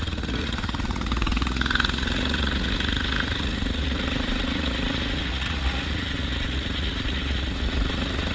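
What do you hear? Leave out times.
Suzuki DR650's single-cylinder four-stroke engine running under way.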